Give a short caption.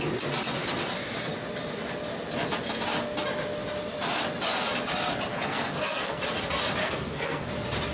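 Freight train of tank wagons rolling past: the wheels clatter over rail joints.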